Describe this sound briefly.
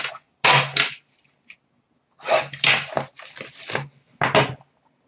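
A metal card tin being opened and handled on a glass table.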